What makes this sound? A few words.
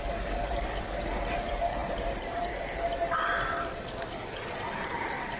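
wristwatch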